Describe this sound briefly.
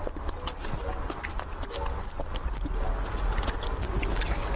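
Close-miked eating of roasted beef bone marrow: a metal spoon scraping against the bone, and wet mouth clicks and smacks as the marrow is eaten, in many quick irregular ticks over a steady low rumble.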